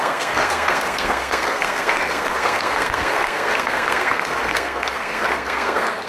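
Audience applauding in a hall: a dense, steady patter of clapping that dies away near the end.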